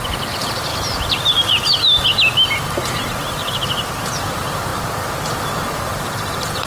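A songbird singing a run of quick, high chirps and short gliding notes over a steady outdoor background for the first few seconds. Near the end, one sharp click: a putter striking a golf ball.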